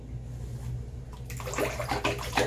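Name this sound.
sink tap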